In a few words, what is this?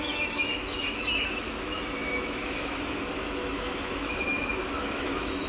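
electric locomotive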